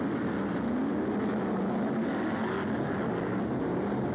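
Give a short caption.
Several BriSCA F1 stock cars' V8 engines running hard in a race, the engine note rising and falling as the cars accelerate and lift off round the oval.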